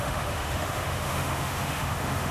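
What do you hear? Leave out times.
Jet noise from BAE Hawk jets in an aerobatic display, a loud, steady roar.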